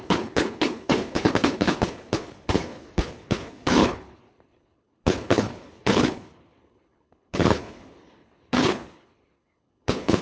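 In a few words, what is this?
fireworks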